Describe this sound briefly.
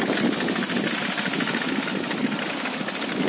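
Wind buffeting a phone's microphone: a steady, unpitched rumble that flutters throughout.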